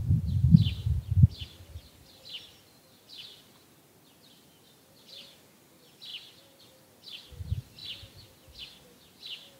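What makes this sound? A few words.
bird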